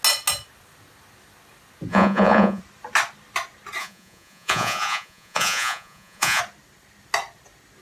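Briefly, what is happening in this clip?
A spoon clinking against a plate in a quick run of sharp taps as diced eggplant is knocked off it into a frying pan.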